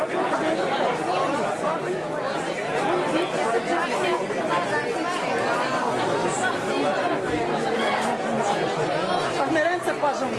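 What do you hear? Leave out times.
Crowd chatter: many voices talking over one another at a steady level in a large hall, with no one voice clear enough to follow.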